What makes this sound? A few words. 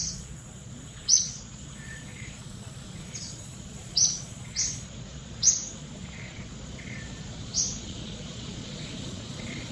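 bird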